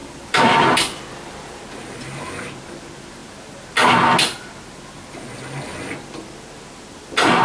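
FILLOGY Liquid S Auto S filling machine running its automatic cycle: three short bursts of machine noise about three and a half seconds apart, each starting and stopping with a click, one per filling cycle, with fainter machine sounds between them.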